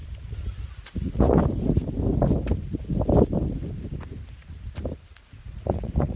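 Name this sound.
wind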